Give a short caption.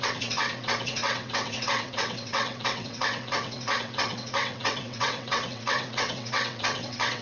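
Homemade four-stroke single-valve gasoline engine being turned over with the ignition on, its valve gear clattering noisily in a fast, even run of sharp clicks over a steady low hum. It is not running on its own; its builder reckons something is backflowing in the fuel system, so it fires only once in a while.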